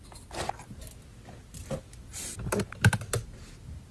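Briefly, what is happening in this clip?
Light, scattered clicks and taps of a small metal lock cylinder being handled, as a MIWA U9 lever lock is taken out of a bench vise and set down on a tray.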